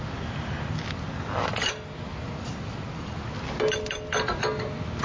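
A soft swish, then a quick cluster of light metallic clinks and rattles with a brief ring, about three and a half to four and a half seconds in.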